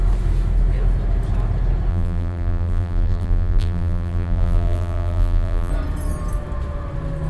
driving in an old east german tram with modern announcement system
soundmap d: social ambiences/ listen to the people - in & outdoor nearfield recordings